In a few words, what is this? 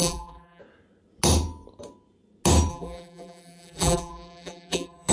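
hammer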